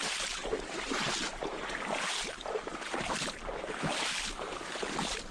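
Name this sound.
wading footsteps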